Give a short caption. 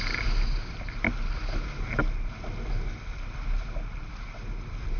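A windsurf board sailing over chop: a steady deep rumble of wind and water rushing past the board and rig, with a few sharp knocks scattered through it.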